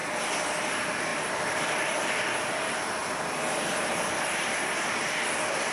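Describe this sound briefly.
Jet airliner engine noise carried across the airport as a steady rushing hum.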